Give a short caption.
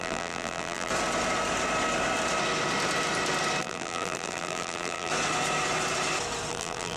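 Grimme DL 15 potato harvester working behind its Massey Ferguson 6270 tractor: a steady mechanical din of tractor engine, PTO-driven sieve webs and chains running through the soil, with several steady tones.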